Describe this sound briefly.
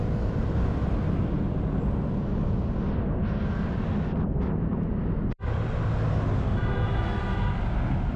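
Road traffic heard from a bicycle on a highway: cars and trucks running past, with steady engine and tyre noise over a loud low rumble.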